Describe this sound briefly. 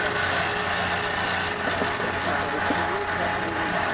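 Power drive turning a geared pipe threader as it cuts three-inch pipe threads, running steadily, with a few small clicks.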